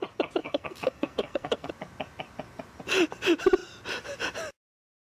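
Hearty laughter in quick breathy pulses, several a second, then a few louder voiced laughs; it cuts off abruptly near the end.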